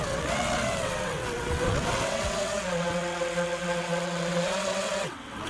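FPV quadcopter's Racestar brushless motors and props whining, the pitch rising and falling with the throttle, then dropping and cutting off suddenly near the end.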